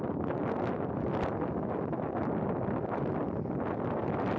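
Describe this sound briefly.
Wind buffeting the microphone in a loud, steady rumble that covers everything else.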